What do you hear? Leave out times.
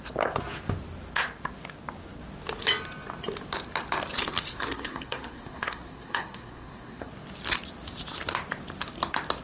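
Plastic crinkling and rustling as a jam pouch and a plastic piping bag are handled and filled, with scattered small clicks and taps.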